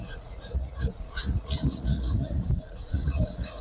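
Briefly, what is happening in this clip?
Metal ladle stirring and scraping around a wok of frothing butter and egg yolk as chopped onion, chillies and curry leaves go in, with a light sizzle.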